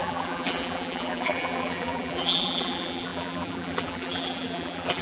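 Badminton hall room sound between points: a steady low hum, a few sharp clicks, and a brief high squeak about two and a half seconds in.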